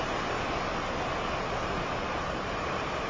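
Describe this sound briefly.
Steady rushing of strong hurricane wind through palms and trees, an even roar with no separate gusts or impacts.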